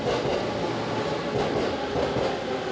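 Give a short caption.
JR East E231-500 series commuter train pulling into the station.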